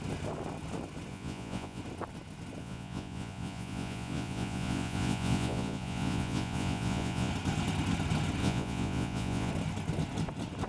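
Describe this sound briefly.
An engine idling steadily.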